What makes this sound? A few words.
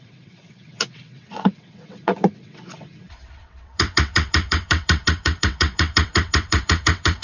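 mechanism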